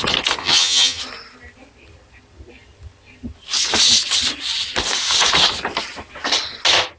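Paper rustling and crinkling as printed sheets are handled and turned close to the microphone, in two stretches with a lull between. A sharp, loud crackle comes about six and a half seconds in.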